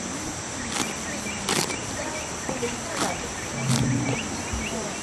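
Steady high-pitched chirring of crickets or other insects, with scattered sharp clicks and a short low sound about three and a half seconds in.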